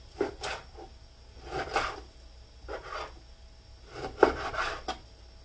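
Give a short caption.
Chef's knife cutting through raw pork shoulder and tapping the cutting board: a dozen or so faint, short strokes at an uneven pace.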